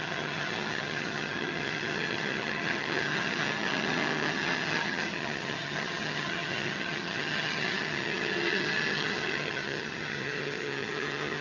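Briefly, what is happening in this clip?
Train of empty coal hopper cars rolling past: a steady rolling noise of steel wheels on rail, with a faint squeal now and then, heard from inside a car.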